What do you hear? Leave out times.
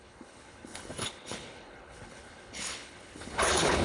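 A heavy cast iron planter closing wheel being handled on a steel workbench.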